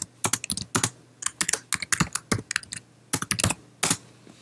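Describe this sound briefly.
Typing on a computer keyboard: quick, irregular runs of key clicks.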